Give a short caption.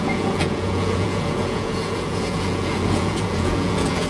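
Heavy diesel earthmoving machinery working, with a steady low engine drone and louder surges of working noise.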